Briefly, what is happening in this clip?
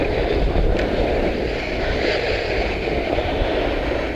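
Skis of a Trikke Skki scraping over snow during a fast downhill run, with wind rushing over the microphone as a steady rumbling roar.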